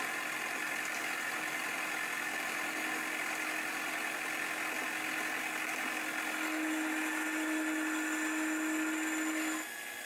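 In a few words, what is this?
milling machine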